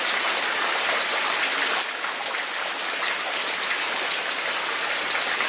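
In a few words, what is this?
rain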